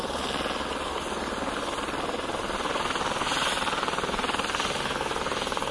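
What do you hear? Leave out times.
Military police helicopter flying nearby: a continuous rotor and engine drone that grows slightly louder over time.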